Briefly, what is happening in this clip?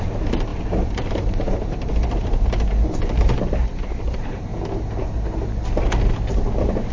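Off-road vehicle engine droning low and steady while crawling over rough ground, with scattered knocks and rattles as the vehicle bounces.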